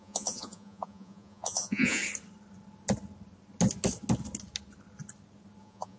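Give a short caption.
Keys being typed on a computer keyboard: short sharp clicks, a few at a time with pauses between.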